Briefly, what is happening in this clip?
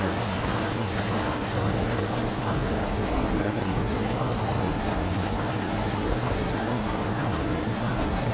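Tsunami floodwater rushing past in a fast, churning current: a loud, steady rushing noise.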